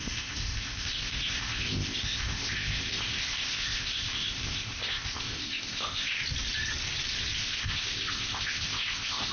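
Batter-coated mushroom pieces deep-frying in hot oil in a wok: a steady sizzle with scattered crackles and pops.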